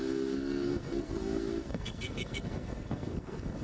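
Honda motorcycle engine running at a steady cruise over road and traffic noise, its drone breaking off about two seconds in. Then come four quick high-pitched beeps in a row.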